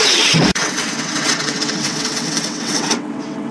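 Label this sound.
wire brush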